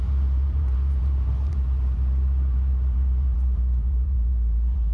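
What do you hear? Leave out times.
Car engine and road noise heard inside the cabin while driving at speed: a loud steady low drone.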